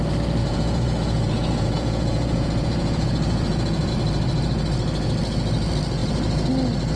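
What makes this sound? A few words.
van engine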